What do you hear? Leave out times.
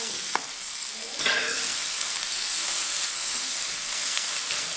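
Cuttlefish sizzling in a hot wok as it is stir-fried, the spatula scraping and knocking against the wok.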